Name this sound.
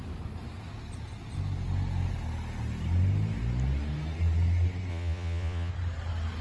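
train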